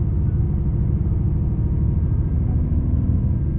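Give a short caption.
Mercedes-Benz truck's diesel engine running under way, a steady low drone with road noise.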